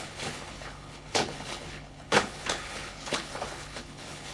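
A knife cutting and scraping through duct tape and plastic wrapping on a parcel: a handful of short, sharp scratchy strokes over faint rustling of the plastic.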